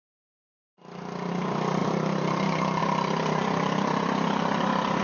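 A steady mechanical drone over a street-noise hiss, fading in about half a second in and then holding level.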